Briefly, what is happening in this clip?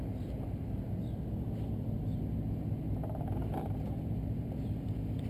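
Motorcycle engine idling steadily, with a few sharp clicks and knocks close to the microphone.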